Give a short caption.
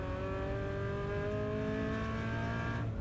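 Toyota 86's FA20 2.0-litre flat-four engine heard from inside the cabin under hard acceleration, its pitch climbing in three long runs with a brief drop at each upshift. Between the runs the revs fall away as the car slows for corners.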